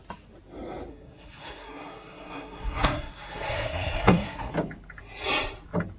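Rubbing, scraping and a few sharp knocks as hands and a cordless ratchet are handled among hydraulic hoses and metal fittings in a machine's engine compartment; the ratchet's motor is not running.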